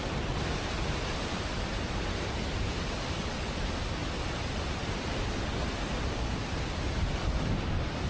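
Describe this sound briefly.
High Force waterfall on the River Tees in spate: loud, steady rushing of heavy water plunging over the rock face and churning in the pool below.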